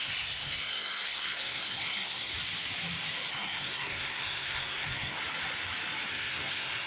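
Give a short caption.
Steady hiss over an uneven low rumble, with faint voices in the background.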